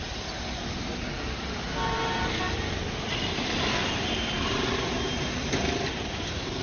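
Wind buffeting a wired earphone's microphone on a moving motorcycle, a dense steady rumble mixed with road and traffic noise.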